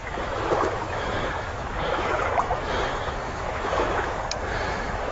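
Wading boots sloshing through shallow creek water, a swish of water roughly every second.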